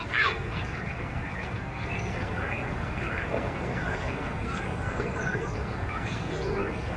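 Seabird colony: many birds calling over one another in short chirps, with one louder call about half a second in, over a steady background noise.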